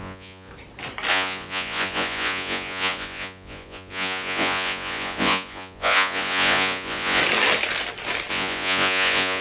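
Rustling and crinkling of paper and plastic packaging as a cardboard shoebox and its wrapping are handled, with several sharp clicks and knocks, the sharpest about five and a half seconds in.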